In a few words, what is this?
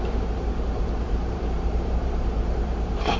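plastic bag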